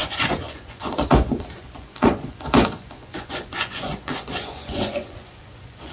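A mechanical pencil marking a line on a paper template, with a few short scratchy strokes and quiet rubbing of the paper; the two sharpest strokes come a little over two seconds in.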